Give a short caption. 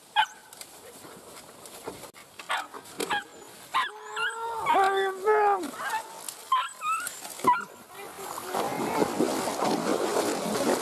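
Hunting dogs barking in short groups of sharp barks, several times over, at an animal holed up in a den. A longer run of higher yelps comes later.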